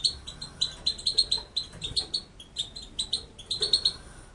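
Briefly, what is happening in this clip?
Female European goldfinch singing: fast runs of high twittering chirps in phrases.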